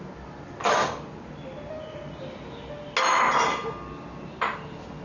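Glass and stainless steel kitchen bowls being handled: a sharp clink about a second in, a longer ringing clatter about three seconds in, and a lighter knock near the end.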